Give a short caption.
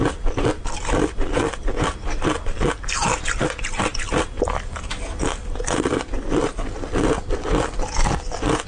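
Ice coated in matcha powder being bitten and chewed.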